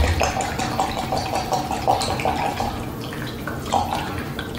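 Rice vinegar pouring from an upturned bottle into a NutriBullet blender cup that already holds liquid. It trickles and glugs quietly and irregularly.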